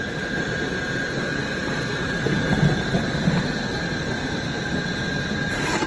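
Motor-driven belt-and-pulley drum mixer running steadily with a constant whine as it stirs a drum of liquid, while more liquid is poured in from a bucket. There is a brief knock about five and a half seconds in.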